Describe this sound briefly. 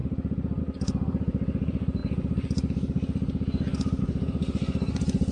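Motor scooter engine running steadily at a low, even pace.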